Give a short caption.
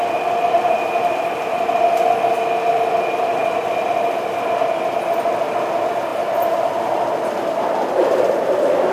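Taipei Metro train running through a subway tunnel.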